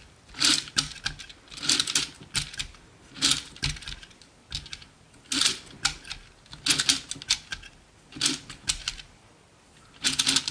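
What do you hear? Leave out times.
3D-printed plastic circular sock knitting machine turned by hand.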